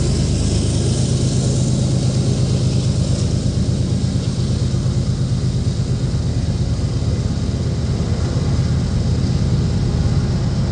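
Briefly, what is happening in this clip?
Freight cars of a loaded CN train rolling past on a grade, covered hoppers and boxcars, with a steady low rumble.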